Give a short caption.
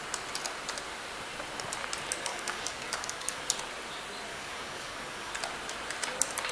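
Typing on a computer keyboard.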